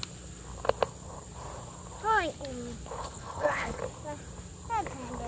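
German Shepherd puppy crying out during rough play-biting: three short, high cries that fall in pitch, about a second and a half apart, after a couple of sharp clicks about half a second in.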